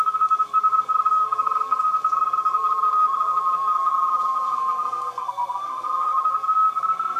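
Radio teletype (RTTY) signal from the Drake 2B receiver's speaker: two close audio tones, mark and space, switching rapidly back and forth. About five and a half seconds in, their pitch dips and then settles slightly higher as the receiver is retuned to bring the tones onto the decoder's mark and space frequencies.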